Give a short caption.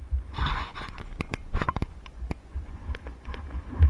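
Muffled wind buffeting and bumping on a camera mounted on a 450cc dirt bike riding through sand. The low rumble comes and goes.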